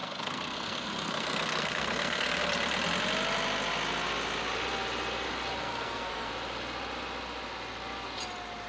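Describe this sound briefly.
Massey Ferguson 385 tractor's four-cylinder diesel engine running under load in first gear, pulling a 13-tine cultivator through the soil.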